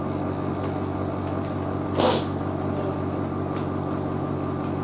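Steady low mechanical hum of a room, with one short sharp puff of noise about two seconds in.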